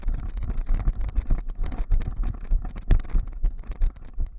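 Loud, irregular knocks, clicks and rustles over a heavy low rumble: movement and handling noise on the microphone of a camera worn while moving.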